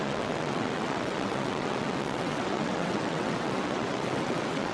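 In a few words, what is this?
noise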